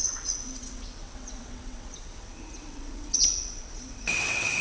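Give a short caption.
Spliced nature ambience: small birds chirping and calling, alternating with stretches of a steady, high-pitched insect drone. The sound changes abruptly several times.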